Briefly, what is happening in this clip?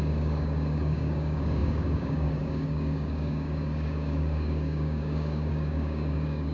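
Bartholet telemix lift station machinery running, a steady low mechanical hum with several held tones as chairs and gondola cabins travel through the terminal.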